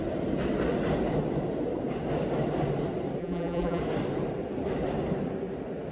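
Subway train on the 7 line running in the station: a loud, steady rumble with some clatter of wheels on rail, easing slightly near the end.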